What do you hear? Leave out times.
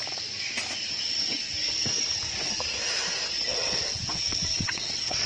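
A steady, high-pitched insect chorus, like crickets or cicadas, running unbroken, with a scatter of light clicks and taps from handling.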